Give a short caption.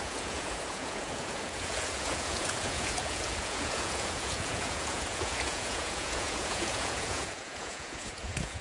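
A river rushing steadily, with some wind on the microphone.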